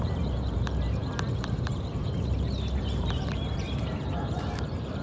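Low, steady rumble of a distant Alsthom diesel-electric locomotive approaching, with small birds chirping and a few sharp ticks over it.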